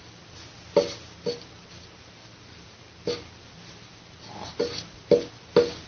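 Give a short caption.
Baby eating finger food.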